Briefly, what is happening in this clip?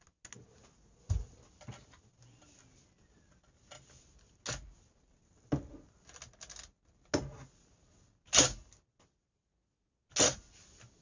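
Irregular clicks and knocks from a cordless drill's bit skipping in the soft brass Phillips head of a snowmobile stator screw, stripping it out.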